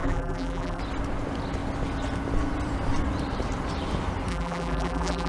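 Footsteps of a person walking on paving stones, with wind rumbling on the microphone and two louder steps about halfway through.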